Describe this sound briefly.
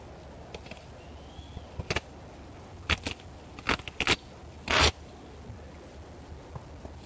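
Scattered short rips and crackles of moss and licorice fern roots being pulled by hand from a mossy tree trunk.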